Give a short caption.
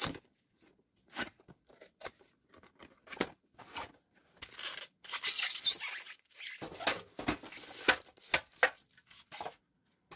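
Plastic wrap and packaging rustling and crinkling as a mini electric grill is unwrapped.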